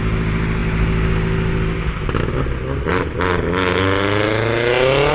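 Modified Tofaş Şahin's engine and exhaust running at steady revs, then, after a few short clicks around two and a half seconds in, accelerating with its pitch rising steadily.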